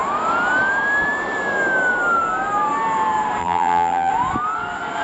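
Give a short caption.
Fire engine siren sounding as the truck pulls out.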